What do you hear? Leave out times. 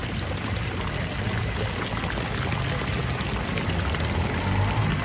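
Steady sound of pouring or running water.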